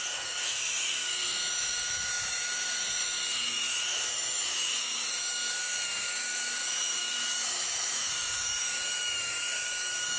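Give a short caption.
Electric rotary polisher running with a steady high whine, its wool pad buffing spray-paint overspray off a car's painted trunk lid.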